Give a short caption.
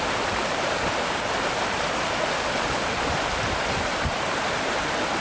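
Spring stream rushing over rocks in small rapids.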